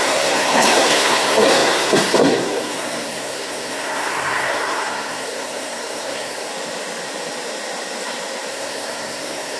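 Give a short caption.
Aluminium-profile machining line running with a steady hiss and several steady whining tones over a low hum.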